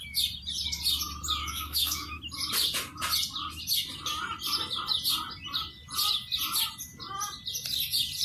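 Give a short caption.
Quail chicks peeping: many rapid, high-pitched chirps overlapping almost without pause.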